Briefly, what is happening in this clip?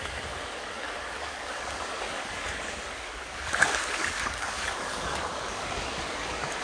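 Sea waves washing steadily, with wind buffeting the microphone.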